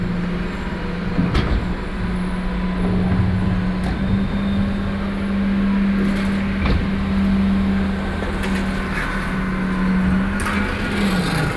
Dianchi Road, Shanghai - in the Street
Walking on the road, Garbage trucks are finishing the sound of garbage, Binaural recording, Zoom H6+ Soundman OKM II